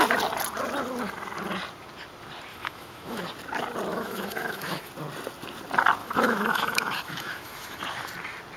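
A French bulldog and a chihuahua-dachshund mix growling in play while tugging on a deflated soccer ball, in several bouts that swell and fade.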